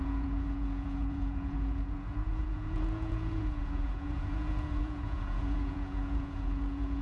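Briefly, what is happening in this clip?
Personal watercraft engine running at speed, its tone holding steady with a few brief rises and dips as the throttle eases and opens. A low rumble of wind and water runs beneath it.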